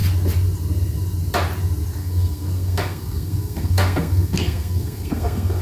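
A handful of scattered light clicks and taps from hands and tools working clay for the pig's ears and tail, over a steady low hum.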